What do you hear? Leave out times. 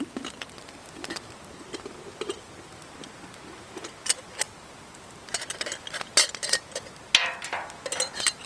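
Metal clinking and rattling as a small black pot is handled and hung by its handle on an iron pot hanger over a campfire.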